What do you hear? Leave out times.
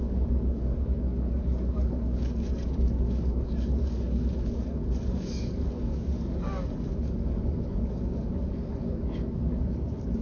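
Steady low rumble of cabin noise inside a British Airways Airbus A380, with a few faint clicks.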